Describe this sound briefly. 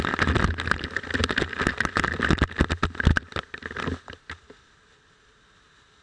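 Waterfall water pouring directly onto a head-mounted SJ4000 action camera: a loud, dense spattering of drops on the camera housing.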